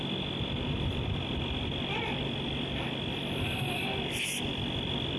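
Cloth being handled and folded, with a soft rustle that is briefly louder about four and a half seconds in. A steady high-pitched tone runs underneath.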